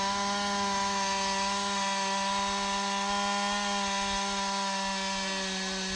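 Chainsaw engine running at full throttle as it cuts into a tree trunk, one steady high pitch held throughout. At the very end the throttle is let off and the pitch falls away.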